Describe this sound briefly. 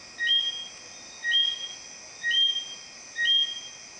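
An animal calling repeatedly.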